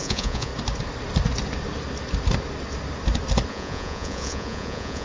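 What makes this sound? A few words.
keyboard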